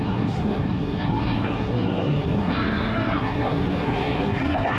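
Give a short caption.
Surf breaking and rushing through shallow water in a steady loud wash, with wind buffeting the microphone. Bathers' voices call out now and then over it.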